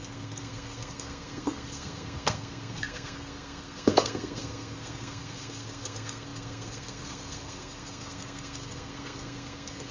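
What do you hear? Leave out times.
Light clicks, taps and scratching as a cotton swab is rubbed over a small metal shutter mechanism plate and the plate is turned in the fingers.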